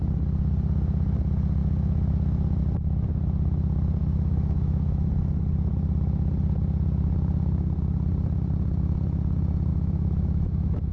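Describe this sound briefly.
Cruiser motorcycle's engine running steadily at highway speed, with the rush of wind and road noise.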